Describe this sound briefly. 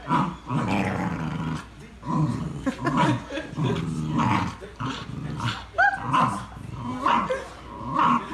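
A Staffordshire bull terrier and an English bulldog growling in repeated bursts while tugging a plush toy between their jaws.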